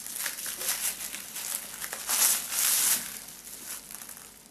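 Crinkling of packaging being handled while a book is taken out, strongest about two and a half to three seconds in, then dying away.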